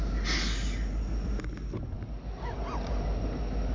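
Wind buffeting the microphone on an open boat on the water: a rough, steady low rumble, with a brief rushing hiss about half a second in.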